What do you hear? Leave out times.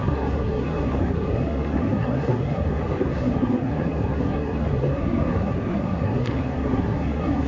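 Airbus A320 jet engines and airflow heard inside the cabin during the climb after takeoff: a steady, unchanging roar with a couple of thin steady whining tones over it.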